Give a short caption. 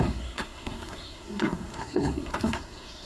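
Birds chirping faintly in the background, with a few irregular knocks and thumps.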